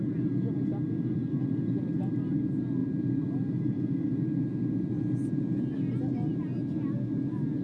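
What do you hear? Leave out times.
Jet airliner cabin noise in flight: the steady low rumble of the engines and rushing air, with a faint steady high whine over it.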